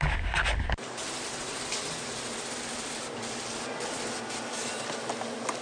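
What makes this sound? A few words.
spray can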